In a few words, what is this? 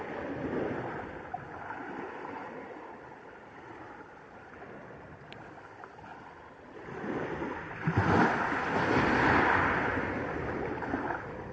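sea waves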